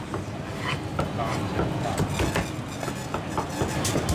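Cleaver chopping roast goose on a wooden chopping block: irregular sharp knocks, a few louder ones about a second in and near the end, over a steady low rumble.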